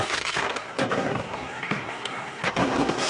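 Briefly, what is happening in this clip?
Aerial fireworks going off: a rapid string of sharp bangs and pops.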